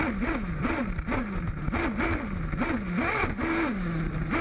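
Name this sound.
RC car engine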